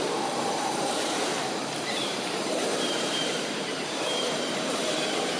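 Steady rushing background noise, with several faint short high chirps scattered through it.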